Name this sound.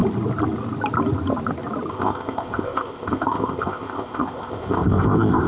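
scuba bubbles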